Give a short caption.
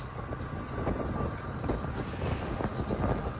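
A vehicle on the road, with its engine running under a steady rumble and rattle of travel.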